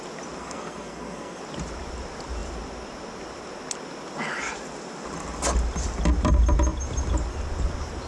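Kayak on a river: steady water noise around the hull with scattered knocks and clicks, and a louder burst of low rumble and clatter about five and a half seconds in.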